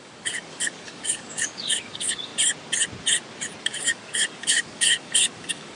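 Squeaky rubbing strokes, about four a second, running for about five seconds and stopping before the end.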